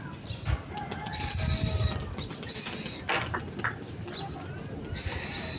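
Three short, shrill whistle blasts, each under a second, from a pigeon flyer driving his released flock to keep flying, with a single sharp crack about halfway through.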